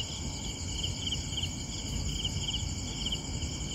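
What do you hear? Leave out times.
Night chorus of crickets and other insects.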